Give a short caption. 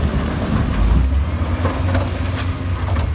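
Heavy diesel earthmoving machines, a bulldozer and a wheel loader, running under load, a steady low engine rumble with occasional knocks.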